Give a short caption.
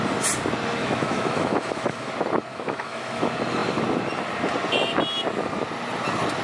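Hitachi Zaxis 200 hydraulic excavator working under load with its diesel engine and hydraulics running while loading a dump truck, with repeated clatter of dirt and rocks dropping into the truck's steel bed.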